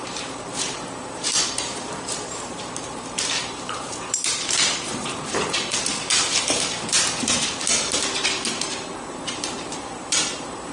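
Two dogs play-wrestling on a hardwood floor: irregular sharp clicks and taps of claws and paws on the boards. They come now and then at first, then thick and fast through the middle, with one more near the end.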